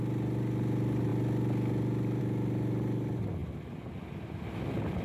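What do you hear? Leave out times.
Vehicle engine and road noise heard from inside while driving: a steady engine drone.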